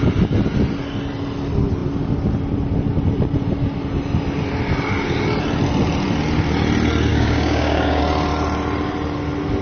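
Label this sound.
traffic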